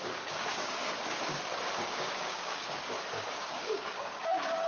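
Pool water splashing and sloshing steadily around a swimmer doing breaststroke. A short louder sound comes near the end.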